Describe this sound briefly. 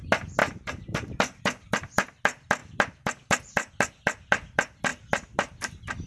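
Meat cleaver chopping minced pork and fish on a round wooden chopping block.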